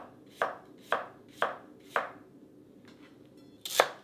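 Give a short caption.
Kitchen knife slicing cucumber and celery on a cutting board.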